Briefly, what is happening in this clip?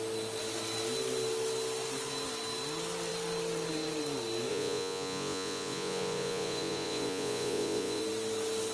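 Bagless upright vacuum cleaner running steadily as it is pushed back and forth over carpet: a constant motor whine.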